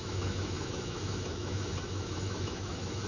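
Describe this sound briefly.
Homemade Scotch yoke flywheel engine being turned over on a belt by a motor, running steadily with a hiss, trying to fire but not running on its own. The builder puts this down mostly to timing and carburetion.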